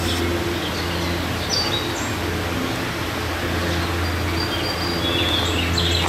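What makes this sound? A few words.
bird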